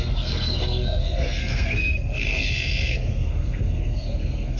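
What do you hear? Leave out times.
Many birds chirping and whistling together in a dawn chorus.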